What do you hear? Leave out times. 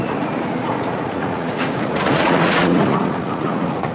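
Scrapyard machinery noise.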